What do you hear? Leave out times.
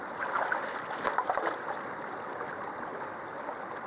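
Shallow creek running fast over rocks, a steady rush of water.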